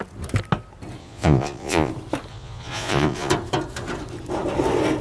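Steel wire rack holding a whole roast pig being lifted and flipped inside a La Caja China roasting box: a series of irregular metal clanks and scrapes against the box.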